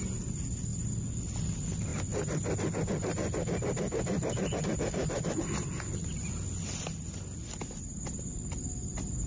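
A hand saw rasping back and forth through a woody lantana stem, about three strokes a second, from about one and a half seconds in until about five and a half seconds in. A steady high insect trill runs under it.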